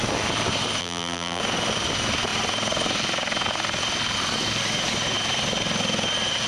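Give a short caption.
Super Lynx 300 Mk6 helicopter hovering close by: steady rotor beat under a high turbine whine.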